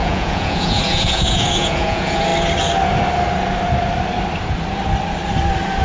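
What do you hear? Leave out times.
Several go-kart engines whining as the karts race around the track, their pitch rising and falling as they accelerate and lift off for corners.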